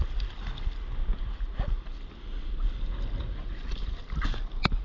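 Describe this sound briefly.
Water splashing and sloshing against a stand-up paddleboard as it moves through the sea, over a steady low rumble of wind on the microphone, with scattered short splashes.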